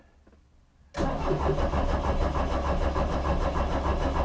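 Starter motor cranking a VW 1.9 TDI (ALH) four-cylinder diesel, starting suddenly about half a second in and turning over with an even, rhythmic pulse without catching. The injector lines are being bled: they are loose at the injectors and the accelerator is held to the floor.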